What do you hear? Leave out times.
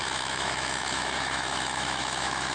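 Heavy engines of a truck-mounted rotary snowblower and a wheeled tractor pushing a snow plough, running steadily under load.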